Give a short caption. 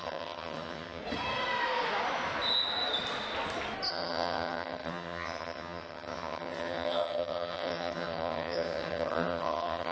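Basketball being dribbled on a hardwood gym floor, the bounces echoing in a large hall, with short high squeaks from players' sneakers.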